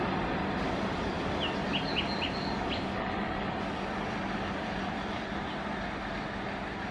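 Passenger train running on the rails and moving away, its rumble fading steadily. A few short bird chirps come in about one to two seconds in.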